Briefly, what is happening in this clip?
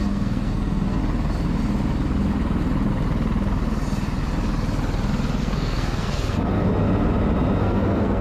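UH-1Y Venom helicopter running on deck, its turbine engines and rotor making a steady, loud noise with a thin steady whine, heard from inside the open cabin.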